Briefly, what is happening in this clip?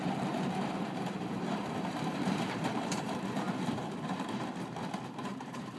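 Wheels under a heavy wooden roll-top desk rolling over asphalt as it is pushed.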